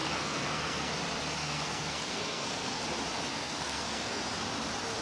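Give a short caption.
Steady hiss of rain and traffic on a wet city street.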